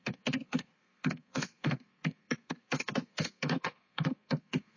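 Typing on a computer keyboard: a quick, uneven run of about two dozen keystrokes as a phrase is typed out, stopping shortly before the end.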